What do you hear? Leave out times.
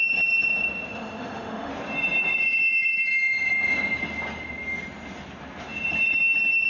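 Freight train of open ore wagons rolling slowly, its steel wheels squealing on the rails.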